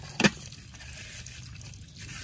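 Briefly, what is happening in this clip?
Scattered knocks and clatter of handling things.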